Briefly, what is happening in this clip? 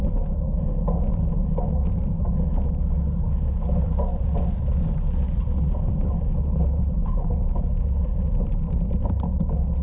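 Wind rushing over the microphone and bicycle tyres rumbling over rough ground during a fast off-road bicycle race, steady and loud.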